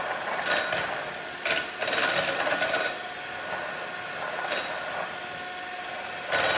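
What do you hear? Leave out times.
A small handheld electric mixer runs with a steady whine, blending beaten eggs with wine and rum cream.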